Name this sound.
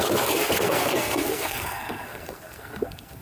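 fish splashing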